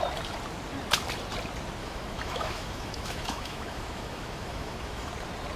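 Shallow brook water splashing and sloshing as branches and debris are pulled by hand from a blockage, with a single sharp snap about a second in.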